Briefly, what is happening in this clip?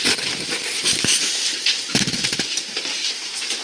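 A dog moving about on a hard wood floor, its claws clicking and pattering, with rustling movement.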